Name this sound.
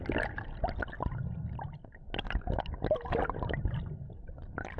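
water splashing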